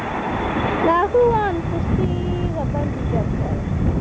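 People's voices with no clear words, loudest about a second in, over a steady low rumble.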